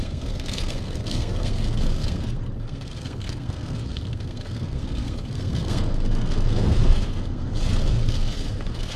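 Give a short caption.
Tornado-force storm wind and heavy rain beating against a window pane, surging louder and easing off in gusts several times.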